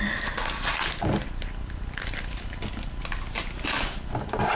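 Packaging crinkling and rustling as a boxed stun gun is unpacked by hand, with a few sharp clicks and knocks about a second in and again near the end.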